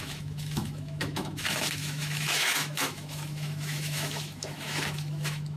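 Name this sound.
plastic handling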